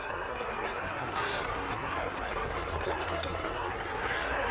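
Steady rushing of a shallow river's current flowing around a person wading in it.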